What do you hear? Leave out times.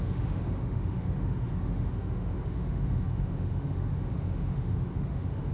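Steady low rumble of a car driving at motorway speed, tyre and engine noise heard inside the cabin.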